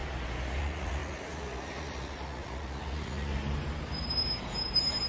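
Steady low rumble with a hiss over it, swelling slightly twice.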